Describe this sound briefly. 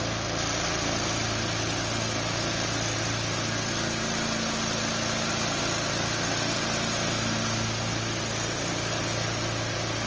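Briggs & Stratton 24 hp Intek V-twin engine on a zero-turn mower running steadily as the mower drives.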